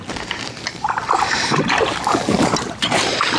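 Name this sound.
fish splashing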